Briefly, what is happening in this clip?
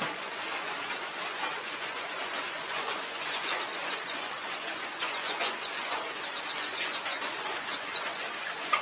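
Outdoor background.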